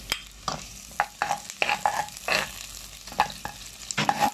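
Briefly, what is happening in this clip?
A metal spatula scrapes and clinks against the pot in irregular strokes while stirring garlic and onion frying in oil, over a light sizzle.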